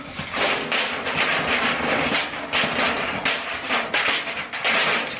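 Takeout food packaging being handled, with continuous crinkling and rustling and many small sharp crackles.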